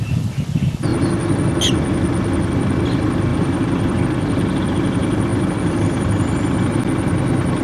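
A steady low rumble starts suddenly about a second in and dominates, with a faint high, evenly pulsing whine above it and a brief sharp chirp about two seconds in.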